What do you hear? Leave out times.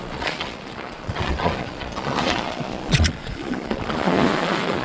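Plastic whitewater kayak sliding off a brushy bank into the river.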